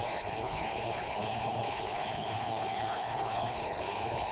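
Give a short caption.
Two-stroke chainsaw running at high revs under load, ripping lengthwise through a teak log. Its pitch wavers up and down as the chain bites.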